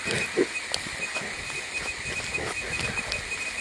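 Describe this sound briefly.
Footsteps through moss, twigs and fallen branches on a forest floor.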